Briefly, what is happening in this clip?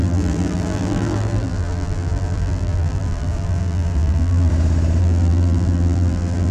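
Harley-Davidson Low Rider S V-twin engine running while the motorcycle is ridden, its note rising and falling several times as the revs change.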